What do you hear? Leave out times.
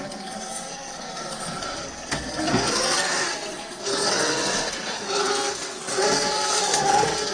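The 2300kv brushless motor and geared drivetrain of an Axial SCX10 III RC crawler whining as it crawls over rock. The pitch rises and falls with the throttle.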